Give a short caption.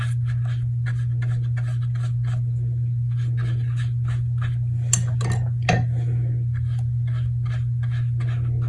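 Paintbrush stroking and scrubbing wet paint across paper, a quick run of faint scratchy strokes.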